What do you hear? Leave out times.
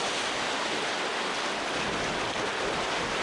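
Single Yamaha 200 hp outboard running at speed on a Robalo center console as it crosses choppy water, over the rush of spray, waves and wind.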